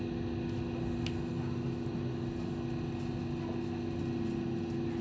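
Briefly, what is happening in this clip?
Hong Kong Light Rail car heard from inside the cabin as it moves slowly along a station platform: a steady electrical hum with two low tones over the rumble of the wheels on the track.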